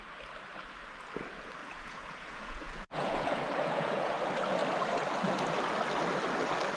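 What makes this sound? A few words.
river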